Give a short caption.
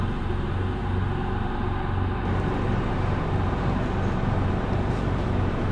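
A steady low hum under a continuous rushing noise, like a constant background drone.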